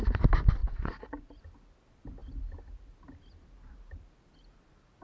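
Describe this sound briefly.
Handling noise on a plastic sit-on-top kayak as a freshly caught fish is lifted and unhooked: irregular knocks and rustles.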